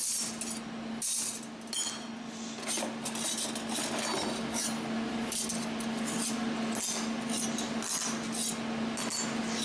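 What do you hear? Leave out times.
Flat steel kit parts clinking and clattering as they are picked out of a plastic tote and laid on a wooden workbench, many small knocks at an irregular pace, over a steady hum.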